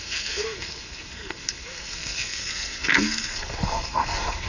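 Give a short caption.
Rustling and scattered sharp clicks from the camera and gear being handled close to the microphone.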